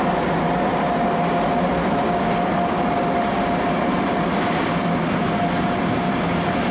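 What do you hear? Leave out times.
Freight train passing close by: several ÖBB electric locomotives.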